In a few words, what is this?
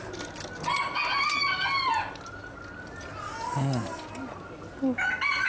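rooster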